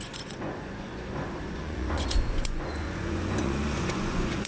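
A motor vehicle's engine runs close by with a low rumble that swells about two seconds in. Over it come a few sharp clicks and taps from the plastic self-cleaning slicker brush being handled and tapped to shed the combed-out dog hair.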